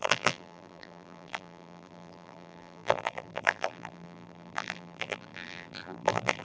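Typing on a computer keyboard: several quick bursts of keystrokes separated by short pauses, over a faint steady low hum.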